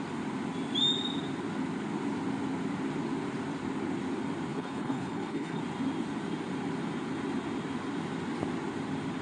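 Steady low background rumble, with one short high chirp a little over half a second in.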